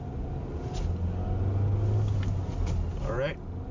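Nissan Qashqai's 1.3-litre turbocharged four-cylinder petrol engine pulling away in first gear, heard from inside the cabin as a low hum that grows louder about a second in.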